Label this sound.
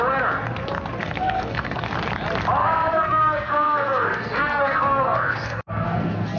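crowd and cars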